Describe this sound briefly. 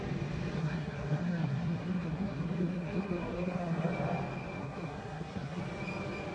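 British Airways Embraer E190's twin GE CF34 turbofans as the jet lands and rolls out along the runway.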